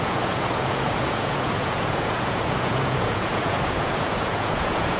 Wuquan Rd., Taichung City, Taiwan - Stream sound
Stream sound, Traffic Sound
Zoom H2n MS+XY
6 September 2016